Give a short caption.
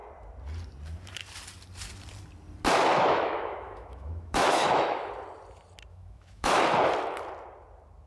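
Pistol shots.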